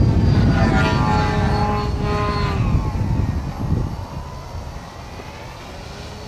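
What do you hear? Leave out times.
Electric motor and propeller of a small foam 3D RC airplane whining overhead, the pitch rising and falling with throttle and as it passes.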